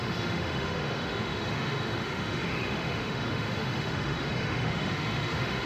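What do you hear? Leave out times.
Busy city street traffic of motorbikes and cars running steadily, with vehicle horns tooting several times.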